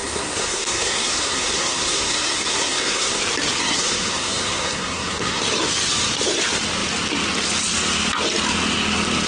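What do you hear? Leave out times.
Dry fish curry sizzling and bubbling in a metal pan over a fire.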